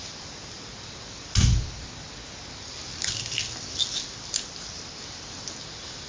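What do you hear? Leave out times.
Brass parts of a pair of old opera glasses being handled in gloved hands.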